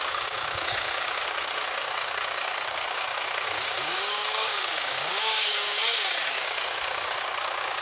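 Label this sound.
chainsaw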